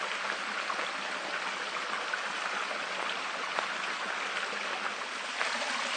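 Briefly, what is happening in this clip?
Small stream running over mossy rocks, a steady rushing and trickling of water.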